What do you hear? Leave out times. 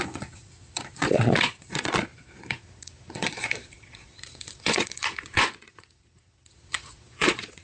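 Plastic wrap being torn and crinkled off a disc case.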